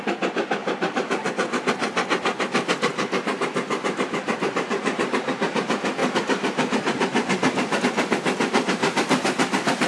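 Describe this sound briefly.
GWR Hall class 4-6-0 steam locomotive working a train.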